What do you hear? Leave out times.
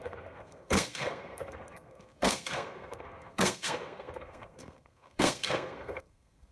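AR-15 semi-automatic rifle firing eleven single shots, each a sharp crack with a short echo.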